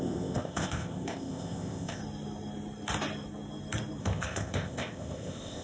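Latex-gloved fingers typing on a laptop keyboard: soft, irregular key clicks, a dozen or so, over a faint steady low hum.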